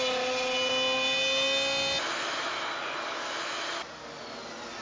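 3-horsepower router running at speed while cutting a half-inch groove down the center of a southern yellow pine board. A steady high whine gives way about two seconds in to a rougher, noisier cutting sound, which drops in level near the end.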